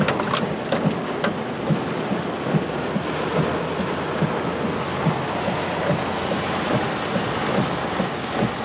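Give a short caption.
Heavy rain beating on a vehicle's roof and windshield, heard from inside the cab: a loud, dense patter with many irregular sharper hits.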